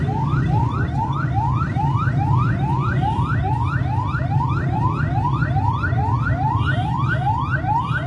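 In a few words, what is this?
ambulance siren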